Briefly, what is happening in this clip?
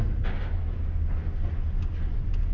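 Steady low rumble of a vehicle on the car-carrying shuttle train.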